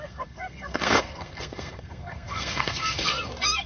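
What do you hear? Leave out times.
Newborn puppies whimpering and squealing in rapid short, rising-and-falling cries as they are handled.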